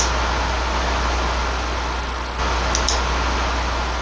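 A few faint computer mouse clicks over near silence: two quick pairs and a single click.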